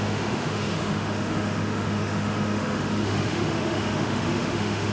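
Farm tractor's diesel engine running steadily at an even pitch while pulling a disc harrow.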